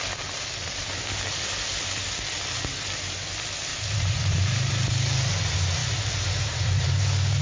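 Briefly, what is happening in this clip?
Chicken pieces sizzling steadily as they sear in an enameled cast-iron pot.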